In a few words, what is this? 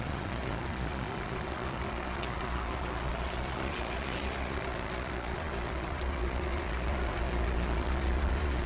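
engine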